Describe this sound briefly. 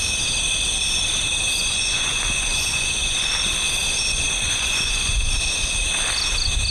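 Chorus of crickets and other night insects: several steady, overlapping high-pitched trills.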